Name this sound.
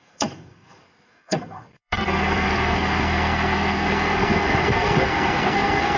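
water pump engine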